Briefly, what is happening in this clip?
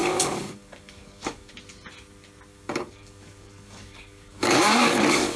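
Modified toy washing machine's small electric motor turning the drum through a wash with water, a steady whining run.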